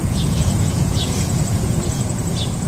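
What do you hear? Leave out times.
Insect chorus.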